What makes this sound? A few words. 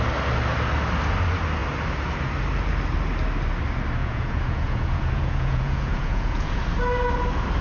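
traffic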